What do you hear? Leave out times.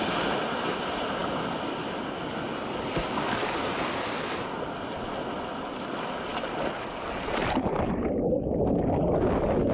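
Whitewater rapids rushing and splashing around a kayak, picked up by a GoPro on the paddler.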